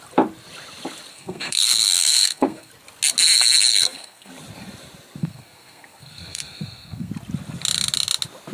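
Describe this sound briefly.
Fishing reel ratcheting in three buzzing bursts while a hooked tope is played at the surface.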